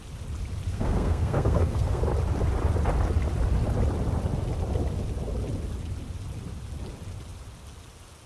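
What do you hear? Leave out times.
Rolling thunder over steady rain.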